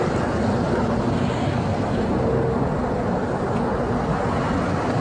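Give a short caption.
Steady hum of vehicle and traffic noise, an even rumble with no distinct events.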